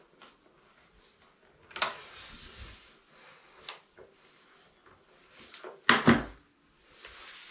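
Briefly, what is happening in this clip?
Hand work low on a wall with a tool and a towel: a run of irregular clicks, knocks and scrapes.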